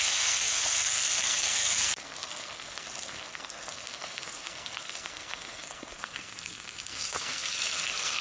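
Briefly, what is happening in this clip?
Pomfret fish pieces deep-frying in hot oil in an iron kadai, a steady sizzle.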